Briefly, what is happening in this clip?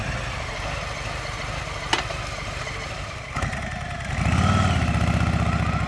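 Harley-Davidson Street Bob 114's Milwaukee-Eight 114 V-twin idling.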